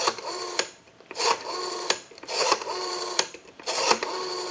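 Western Electric 500 rotary telephone dial being pulled round and released about four times, each return a short whirring buzz that ends in a click. The dial returns smoothly.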